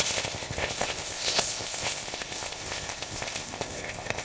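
Whole brown trout sizzling steadily in oil in a pan over a campfire, with frequent sharp pops and crackles.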